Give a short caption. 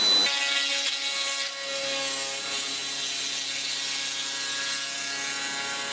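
Routech OIKOS CNC beam-processing center machining a wooden beam with a circular saw head: the motor runs with a steady high whine under the noise of the blade in the wood.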